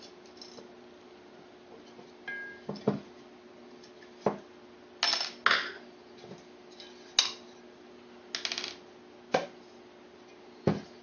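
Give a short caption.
Small metal parts and tools clinking and clattering on a workbench while a KitchenAid A9 coffee mill's motor housing is taken apart.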